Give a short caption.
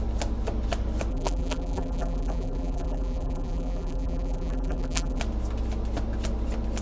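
A deck of tarot cards being shuffled by hand.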